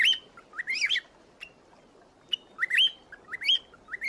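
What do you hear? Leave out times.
Small parrots chirping.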